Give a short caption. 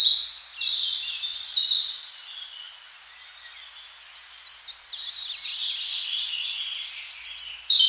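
Small songbirds chirping and trilling.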